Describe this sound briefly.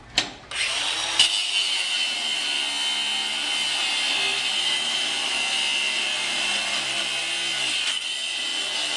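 Handheld power grinder with an abrasive cut-off wheel cutting through a steel padlock shackle.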